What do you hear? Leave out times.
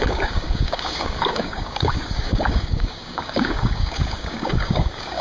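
Kayak paddle strokes: the blades dipping and splashing in the water at an irregular pace, with drips and small knocks, over gusts of wind rumbling on the microphone.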